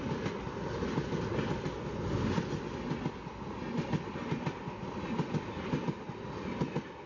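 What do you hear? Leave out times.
Passenger express train running past at speed: a steady rumble of coaches with clickety-clack of wheels over the rail joints.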